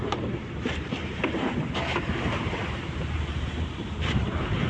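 Small fishing boat's engine running with a steady low drone, under wind on the microphone and sea-water noise, with a couple of brief knocks.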